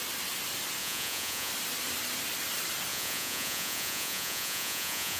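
Steady rushing and splashing of water from a water-park play structure's sprays and fountains pouring into shallow water, an even hiss that does not let up.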